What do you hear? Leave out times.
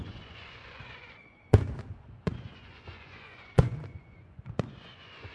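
Aerial firework shells bursting.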